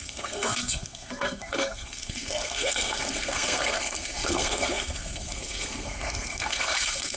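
Shallow pond water splashing and trickling as hands move through it, with two sharp knocks about a half and one seconds in.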